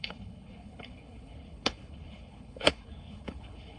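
Footsteps climbing stone steps: a sharp tap of a shoe on stone about once a second, over a low steady rumble.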